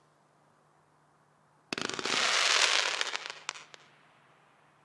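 SkyLine Fireworks 'Hidden Shadows' (SL97) cake firing a volley of crackling comets: about two seconds in, a sudden run of sharp pops turns into dense crackling that fades out over the next two seconds, with a couple of last pops near the end of it.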